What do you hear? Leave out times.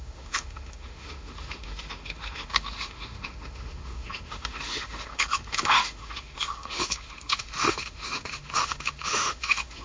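A person chewing and biting into chicken tikka close to the microphone.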